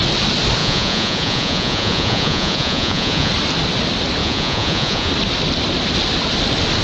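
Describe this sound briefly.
Whitewater rapids rushing loud and steady, close to the water.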